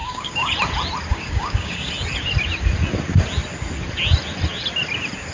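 Dawn birdsong: several birds chirping and trilling in quick, repeated phrases over a steady high-pitched background hum. The sound fades in at the start, and a few low thumps break in, the loudest near the middle.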